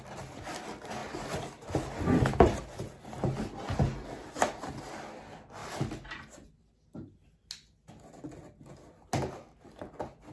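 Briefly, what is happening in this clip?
A long cardboard shipping box being handled and opened: irregular scraping, rustling and knocking of cardboard, with a knife cutting through the packing tape.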